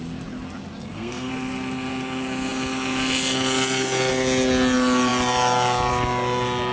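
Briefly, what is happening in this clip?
Radio-controlled model airplane's propeller engine running.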